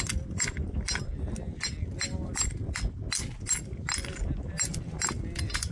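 Hammer striking stone in a steady rhythm, about two to three sharp clinking strikes a second, over a low rumble.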